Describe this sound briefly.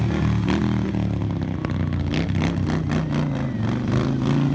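Motorcycle engine revving hard, its pitch rising and falling.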